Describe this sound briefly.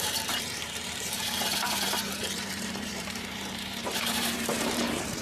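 Gas torch flame hissing against a brass radiator tank while the acid flux on the hot metal sizzles, with scattered crackles. This is the acid being heated to lift corrosion off the brass before soldering.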